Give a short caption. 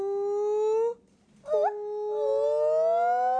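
White-handed gibbon calling.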